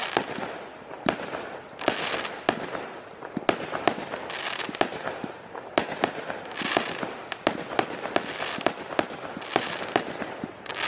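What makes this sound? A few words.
firework cake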